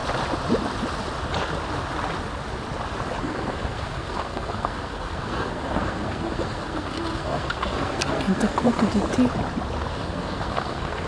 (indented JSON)
{
  "title": "pier, Novigrad, Croatia - still poem",
  "date": "2013-07-18 21:43:00",
  "description": "variation on Lepa Vida",
  "latitude": "45.31",
  "longitude": "13.56",
  "timezone": "Europe/Zagreb"
}